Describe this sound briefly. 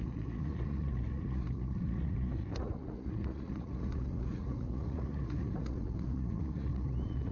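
Wind rumbling on the microphone.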